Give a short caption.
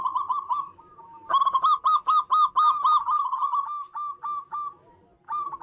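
Zebra dove (perkutut) singing.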